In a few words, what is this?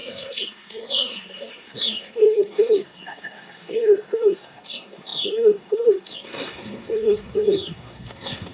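dove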